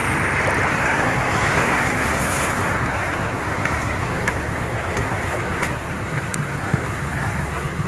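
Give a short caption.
Sea water washing and lapping against shoreline rocks, a steady rush of small waves.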